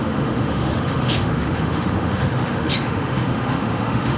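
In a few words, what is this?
bird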